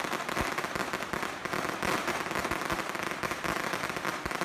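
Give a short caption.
Fireworks going off nonstop: a dense, unbroken stream of rapid bangs and crackles.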